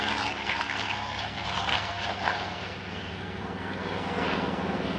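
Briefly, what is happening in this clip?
Grumman TBM Avenger's Wright R-2600 twin-row radial engine and propeller at takeoff power, running steadily as the plane rolls past, lifts off and climbs away.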